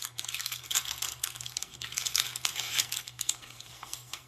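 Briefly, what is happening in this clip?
Small clear plastic bag being handled and opened by hand: a run of irregular light crinkles and small clicks.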